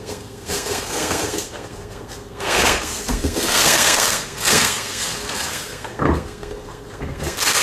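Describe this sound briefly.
A cardboard box being opened with sharp knocks and clicks.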